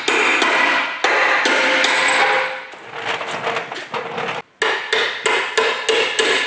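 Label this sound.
hammer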